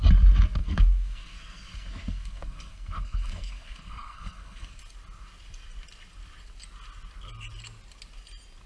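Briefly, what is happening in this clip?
Metal climbing hardware, carabiners and aid gear, clinking and clicking as it is handled and sorted by hand.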